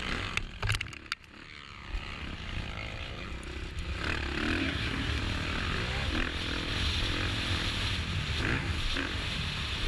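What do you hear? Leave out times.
A motocross bike engine heard on board, revving up and down through corners and straights with heavy wind noise on the microphone.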